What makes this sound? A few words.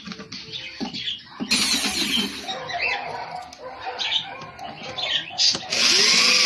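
cordless drill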